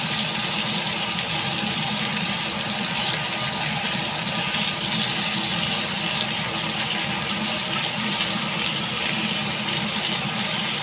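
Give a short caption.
Lamb chops sizzling steadily in a hot grill pan over a steady low hum, with an occasional click of metal tongs against the pan as the chops are turned.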